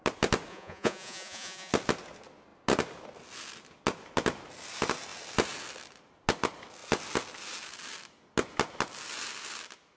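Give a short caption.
Fireworks display: a rapid series of sharp bangs from bursting shells with crackling between them.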